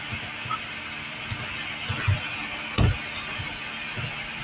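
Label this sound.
mouse click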